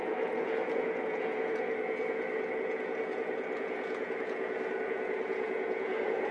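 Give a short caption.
O-gauge model train cars rolling past on the track, a steady rumble with a steady hum through it.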